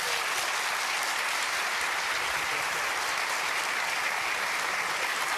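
Audience applauding the end of a talk: steady clapping that breaks out all at once.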